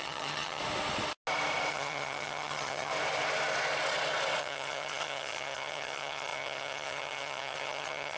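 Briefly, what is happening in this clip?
Heavy truck's diesel engine idling steadily, with a thin steady whine above it.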